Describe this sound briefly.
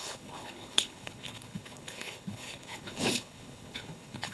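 Close-miked eating sounds of rice with dal and chicken gravy eaten by hand: wet chewing and lip smacks.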